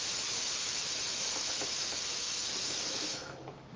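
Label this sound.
hiss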